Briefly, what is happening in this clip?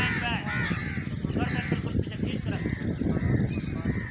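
Crows cawing repeatedly, over a steady low rumble.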